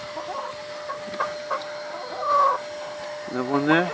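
Domestic hens clucking and calling while they feed: scattered short clucks, a louder call about two and a half seconds in, and a drawn-out rising call near the end.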